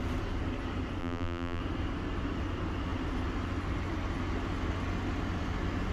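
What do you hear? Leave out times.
Scania 770S V8 diesel engine running, heard from inside the truck's cab as a steady low rumble.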